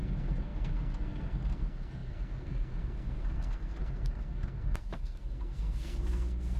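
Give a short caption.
Cab-interior engine and road noise from a 1995 Daihatsu Hijet's 660cc three-cylinder engine while driving, a steady low rumble.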